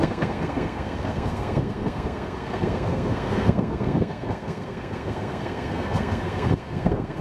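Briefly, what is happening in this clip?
Passenger coaches of an express train rolling past on the track: a steady rumble of wheels on rail with a continual clatter of wheels knocking over rail joints.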